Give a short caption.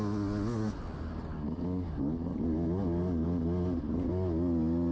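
Beta 200 RR two-stroke enduro motorcycle engine under constant throttle changes.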